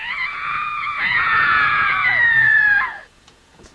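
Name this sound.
scream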